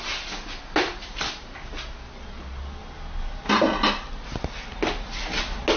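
A few scattered light knocks and clicks of kitchen handling, with a small cluster of them about three and a half seconds in.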